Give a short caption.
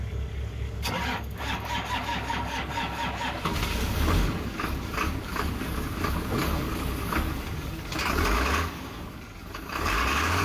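Isuzu FTR truck's six-cylinder diesel engine being started.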